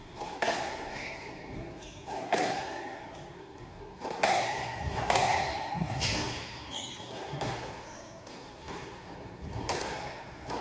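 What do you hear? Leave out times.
A squash rally.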